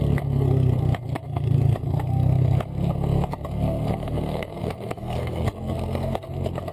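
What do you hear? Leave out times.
Honda Rancher ATV engine running on the trail, rising and easing with the throttle, with a loose rear rack rattling over the bumps.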